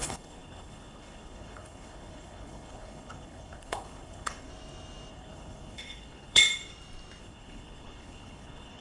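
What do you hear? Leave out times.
Metal cutlery clinking and scraping against ceramic plates and a pan during a meal: scattered light clinks that ring briefly.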